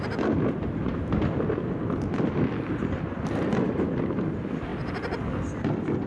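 Aerial fireworks going off in a steady barrage of bangs and crackling.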